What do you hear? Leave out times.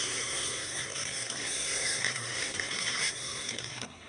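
TIG welding arc on aluminum.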